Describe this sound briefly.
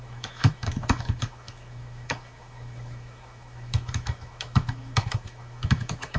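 Computer keyboard typing: two runs of quick keystrokes.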